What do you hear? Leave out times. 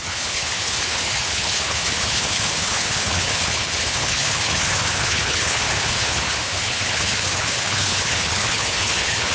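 Wind blowing through garden foliage in gusts.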